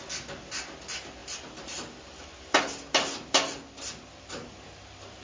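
A series of sharp metal clicks and knocks from hand tools working at a car's front fender while it is being bolted on, about three a second at first, then louder and closer together about two and a half seconds in, stopping near the end.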